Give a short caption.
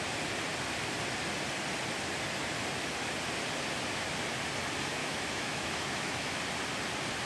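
Waterfall pouring over rock cascades.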